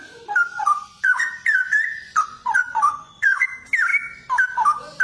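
Straw-headed bulbul (cucak rowo) singing a loud, fast stream of liquid whistled notes, each sliding downward, two to three a second without a break.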